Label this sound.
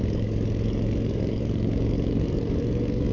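motorcycle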